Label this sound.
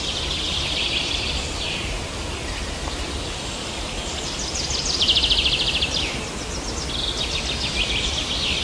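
songbird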